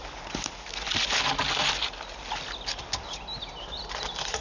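Boots crunching and rustling through dry leaf litter and twigs on the forest floor, with a sharp crack a little over half a second in and wooden knocks near the end as a cut pole is lifted onto upright stakes. A small bird chirps briefly near the end.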